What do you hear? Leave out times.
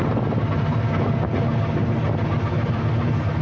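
A ferry's engines running steadily with a deep, unbroken drone, heard from the open deck with wind noise on the microphone.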